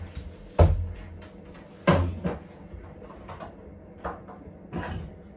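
A series of short, dull thumps and knocks from a crawling baby's hands slapping hard surfaces: the tiled floor and the washing machine's glass door. The loudest knocks come about a second in and about two seconds in, with lighter ones near the middle and end.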